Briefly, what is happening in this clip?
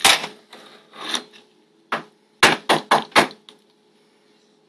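Copper finger plates and steel blades of a homemade Freddy Krueger glove clacking and clinking as the fingers are flexed: irregular sharp clicks, single and in quick clusters, over a faint steady hum.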